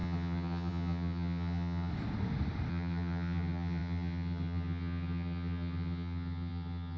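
Steady low rumble of wind buffeting the microphone, mixed with the distant running of a freight train of tank cars.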